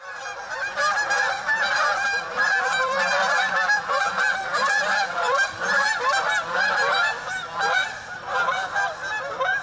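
A large flock of geese honking, with many calls overlapping continuously.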